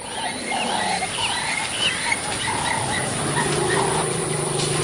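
Savanna ambience: small birds chirping in short, scattered calls, joined from about halfway by a low, steady, drawn-out rumble.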